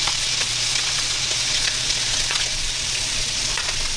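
Mangrove snapper fillets frying in oil in a frying pan, nearly done after about six minutes on the heat. It is a steady sizzling hiss with scattered small pops and crackles.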